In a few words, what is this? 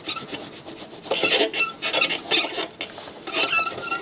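cotton swab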